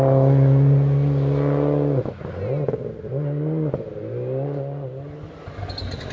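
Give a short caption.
Rally car engine revving hard on a gravel stage, pitch climbing and dropping through several quick gear changes.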